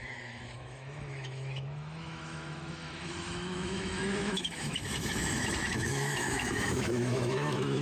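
Skoda Fabia Rally2 Evo rally car's 1.6-litre turbocharged four-cylinder engine running hard on a gravel stage, its pitch climbing as it grows louder on approach. About halfway through it is suddenly much closer and louder as it passes, its tyres throwing up gravel.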